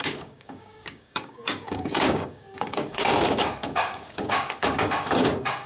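Irregular knocks, clicks and clattering of a washing machine's plastic control-panel housing being handled, with louder bumps about two, three and five and a half seconds in.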